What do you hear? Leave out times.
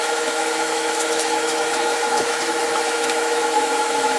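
A steady hum of several held tones.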